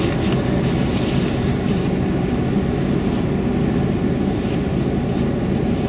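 Steady low rumble of a car cabin with the car stopped and idling, and traffic crossing in front of it.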